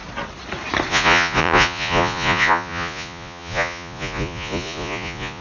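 A picture book's paper pages being turned and handled: a run of irregular rustles and soft knocks, loudest about one and a half seconds in.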